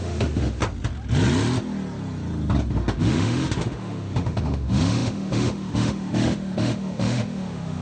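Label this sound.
truck exhaust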